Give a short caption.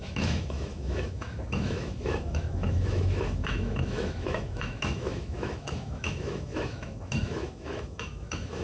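Rolling pin working laminated Danish dough on a table.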